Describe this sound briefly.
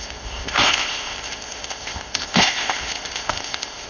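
A Fiskars X15 chopping axe biting into the limb of a fallen tree.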